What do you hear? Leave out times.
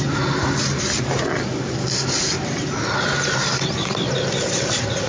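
Small red onion being sliced against a fixed floor blade, giving a few sharp clicks, over a quiet outdoor background with a short run of faint high bird chirps.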